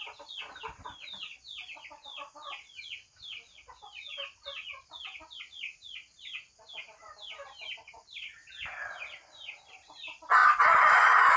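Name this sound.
rooster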